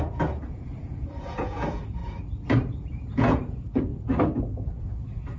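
A handful of short knocks and clunks of parts being handled, about six spread over several seconds, the loudest two close together past the middle.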